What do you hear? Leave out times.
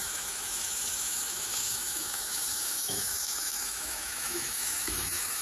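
Chopped tomatoes and onion-spice masala frying with a steady sizzle in a heavy black pot, stirred with a metal slotted spatula that scrapes and knocks against the pot several times.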